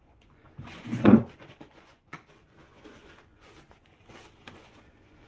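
Knocks, clicks and clatter from handling a hot knife blade with tongs at an oil quench tank, with one louder rush of noise about a second in.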